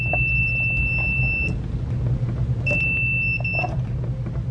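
Multimeter continuity beeper sounding a steady high tone across the Razor E100 scooter's brake switch wires. It cuts off about 1.5 s in as the brake lever is pulled, the sign that the brake switch opens the circuit. It sounds again for about a second near the end, then stops.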